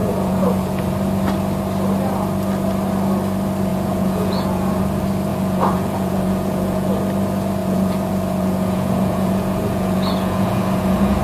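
Steady electrical hum with a fan-like drone, holding two fixed pitches, and a few faint ticks.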